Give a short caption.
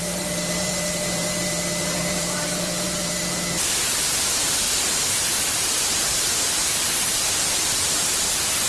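Automatic vertical glass sandblasting machine running with a steady hum and a high whine.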